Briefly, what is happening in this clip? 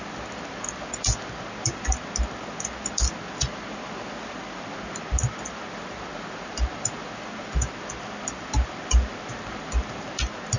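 Typing on a computer keyboard: irregular keystroke clicks in short runs, with brief pauses between them.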